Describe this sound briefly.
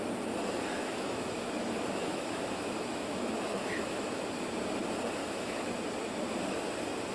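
Steady rushing noise of a large fan running, with no rhythm of strokes and no change in level.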